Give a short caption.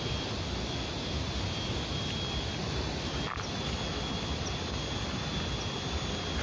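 Forest background with a steady high-pitched insect drone over a constant hiss.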